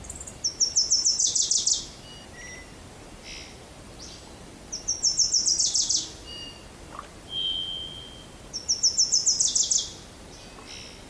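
A songbird singing the same short, fast trill of high notes three times, about four seconds apart, with faint chirps in between. The sound cuts off suddenly near the end.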